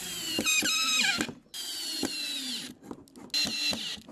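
Ryobi cordless drill driving screws into timber: the motor whines in three short runs, its pitch sagging as each screw bites, with small clicks between runs.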